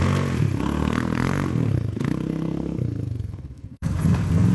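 Quad engine revving up and down in repeated swells, then fading away. After an abrupt cut about three and a half seconds in, another quad engine runs at steady revs.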